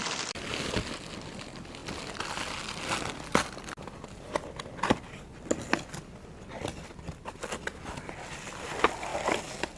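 Packaging being handled: plastic and cardboard crinkling and rustling, with scattered sharp clicks and crackles.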